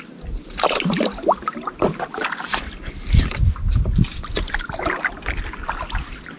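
A paddle dipping into the water, with irregular splashing, dripping and light knocks against the craft, and a few low bumps about halfway through.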